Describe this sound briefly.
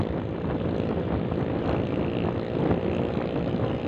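Motorcycle riding along a road, its engine running under heavy wind noise on the microphone.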